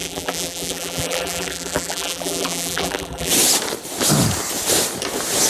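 Nylon shell of a Rab Neutrino Pro 400 down sleeping bag rustling and crinkling as it is pulled out of its compression stuff sack, with a few sharp clicks along the way.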